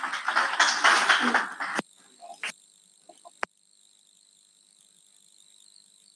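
Audience applauding for about two and a half seconds, then cutting off abruptly. A few clicks follow, then near silence.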